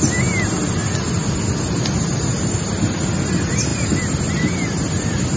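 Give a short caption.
Steady high-pitched shrill of insects such as cicadas or crickets.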